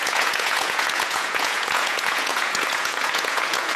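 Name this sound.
applause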